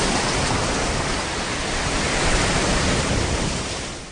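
A steady, even rushing noise with no tone in it, fading toward the end and then cutting off sharply.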